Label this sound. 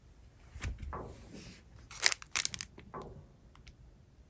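plastic wrapper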